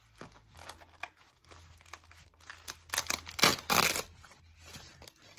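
Packing tape being pulled off the roll, with two loud rips about two and a half to three and a half seconds in, amid small clicks and rustling from handling the package.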